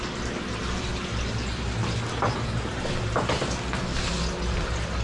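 Steady hiss of a lit radiant gas wall heater with a low rumble, broken by a few sharp clicks of a basset hound's teeth on a bone, about two and three seconds in.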